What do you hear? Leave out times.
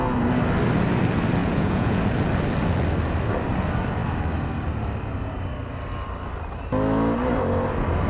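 Harley-Davidson Pan America 1250's V-twin engine pulling hard on the road, its pitch climbing several times as it revs up through the gears, over a steady rush of wind.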